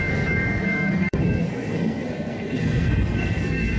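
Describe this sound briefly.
Empty freight well cars rolling past at track speed: a continuous low rumble and rattle of wheels on rail.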